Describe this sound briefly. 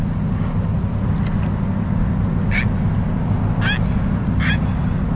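A bird calling over the river.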